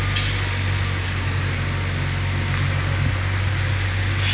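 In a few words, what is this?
motor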